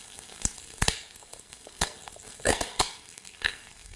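Plastic butter tub being opened and handled: a handful of sharp crinkling clicks and crackles from the thin plastic lid and tub.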